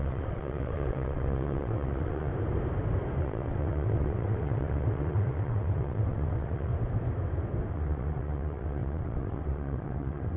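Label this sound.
jet airliner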